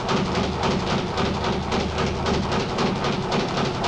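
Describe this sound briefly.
Speed bag struck in a fast, even, drumming rattle as the leather bag rebounds off its wooden platform.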